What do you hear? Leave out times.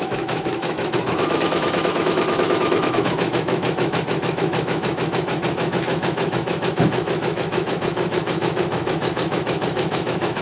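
CNY computerized embroidery machine stitching a design: a rapid, even needle clatter.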